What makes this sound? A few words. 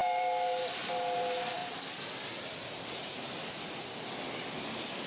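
steam locomotive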